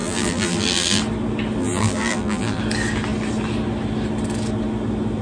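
Board book being handled and its page turned: a soft rustle about half a second in and a light click about one and a half seconds in, over a steady low hum.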